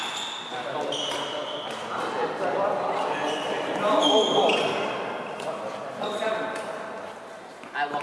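Badminton rally: shuttlecock struck by rackets with sharp hits, and court shoes squeaking in short high squeaks on the court mat, in an echoing hall, with voices in the background.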